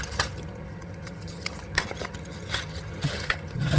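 Small plastic bags of craft beads being handled and opened, with light crinkling and beads clicking, heard as a few scattered short clicks and a couple of soft knocks against the wooden table.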